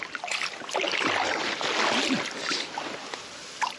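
Splashing and sloshing in shallow water in irregular bursts as a small hooked perch is landed and grabbed by hand, busiest in the middle and dying down near the end.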